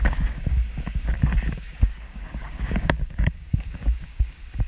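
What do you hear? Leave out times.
A creek running over rocks, with irregular knocks, scuffs and low rumbling bumps as someone clambers over wet boulders, heard close on a body-worn camera.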